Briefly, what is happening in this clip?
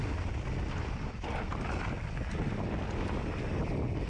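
Wind buffeting the microphone of a bike speeding down a rough dirt trail, with a steady rush of tyres on dirt and constant clattering as the bike hits bumps.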